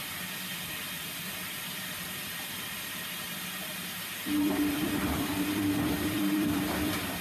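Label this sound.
washing machine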